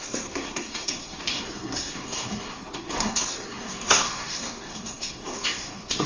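Spoons clinking and scraping in a steel bowl of pani puri filling and knocking against the crisp puri shells, in scattered short clicks, mixed with the chewing and mouth sounds of people eating pani puri.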